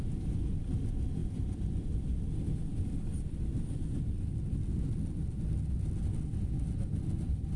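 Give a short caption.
Jet airliner's engines and airframe heard from inside the cabin during the takeoff roll and liftoff: a loud, steady rumble with a faint steady hum above it.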